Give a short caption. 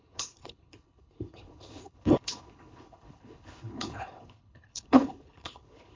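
Close-up eating sounds of pork trotters with rice.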